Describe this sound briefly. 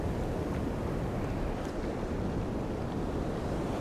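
Steady rush of ocean surf breaking on the beach, with wind on the microphone.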